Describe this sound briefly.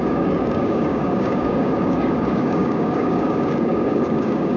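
Airbus A320's CFM56 turbofan engines at takeoff thrust, heard inside the passenger cabin: a loud, steady rush with several steady whining tones above it, through the takeoff roll and liftoff.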